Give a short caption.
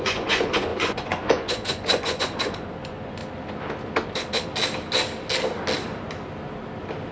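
Socket ratchet wrench clicking in three runs of rapid clicks as bolts are undone.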